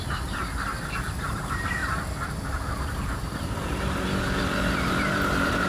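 Birds calling and chirping, with short rising and falling calls. From about two-thirds of the way in, a motorcycle engine approaches and grows steadily louder.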